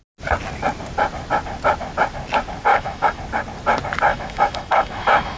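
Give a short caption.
Dog panting: quick, even, rhythmic breaths.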